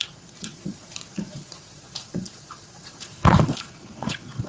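People chewing and biting pizza close to the microphone: a run of small mouth clicks and smacks, with one much louder thump about three and a half seconds in.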